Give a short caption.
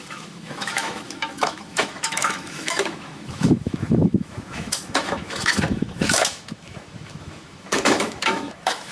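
Old CRT televisions being taken apart by hand: irregular clicks, knocks and rattles of plastic casing, metal chassis parts and circuit boards being pulled, pried and handled with a screwdriver.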